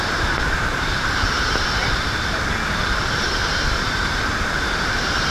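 Steady rainforest ambience: a continuous rushing noise under a high, buzzing drone that swells and fades every second or two, with a single sharp click about half a second in.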